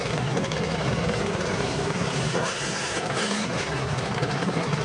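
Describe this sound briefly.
Dirt bike and quad ATV engines running in a pack, heard from inside a following car.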